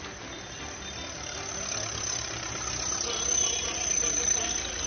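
Vintage tractor engines running steadily as tractors drive past one after another, a little louder in the second half as one passes close.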